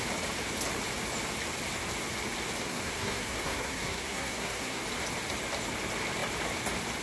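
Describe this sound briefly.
Steady rain falling, an even hiss with a few faint drip ticks scattered through it.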